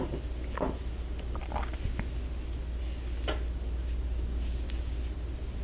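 Crochet hook and yarn being worked by hand while making double crochet stitches: faint scattered clicks and rubbing, over a low steady hum.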